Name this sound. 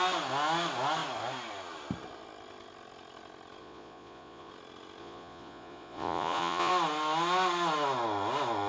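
chainsaw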